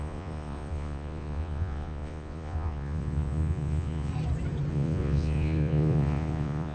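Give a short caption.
Busy street ambience: a crowd chattering over a steady low rumble of vehicle engines.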